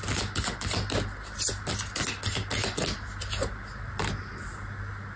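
Tarot cards being shuffled by hand: a faint run of quick, irregular soft clicks and slides for about four seconds, then it stops.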